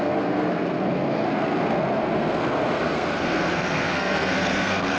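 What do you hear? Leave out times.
Several racing motorcycle engines running together at speed, their pitch rising and falling as they go.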